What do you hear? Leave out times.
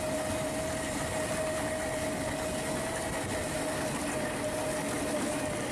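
Kunray 3000-watt 72-volt brushless go-kart motor whining as the kart pulls away from a standstill in its high setting carrying two riders, about 300 pounds.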